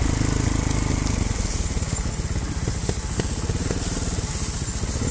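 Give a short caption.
Trials motorcycle engine running at low trail speed, the throttle opened and closed in short bursts so the engine note rises and falls.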